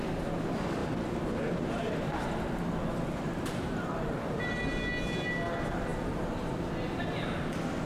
The last hall in a long row of entrance halls at Frankfurt Airport, FRA. Compared to may 2020 the whole airport was busy, even if Terminal 2 was still closed. A lot of travellers to Turkey gathered and are audible, two workers are discussing a construction. The whole hall rather reminds of a mixture of a factory and a modern, concrete church.
Hessen, Deutschland